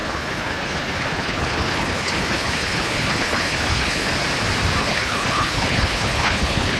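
Wind blowing through the trees: a steady rushing noise that swells slightly about halfway, with a few low bumps of wind on the microphone.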